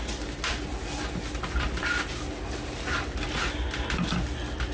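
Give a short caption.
Gloved hands rubbing olive oil into a raw tomahawk steak on a wire rack over a metal sheet pan: faint handling sounds with a few scattered light clicks and taps, over a steady low hum.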